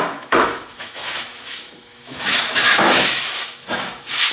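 Wooden 2x4 table legs knocking into place twice near the start, then a wooden extension tabletop scraping and sliding over the workbench as it is pushed into position.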